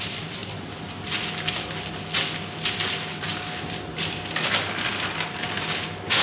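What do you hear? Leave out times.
Wooden rolling pin rolling out shortcrust pastry dough on baking paper: repeated rolling strokes with paper rustling and irregular knocks as the pin and paper are moved, over a faint steady hum.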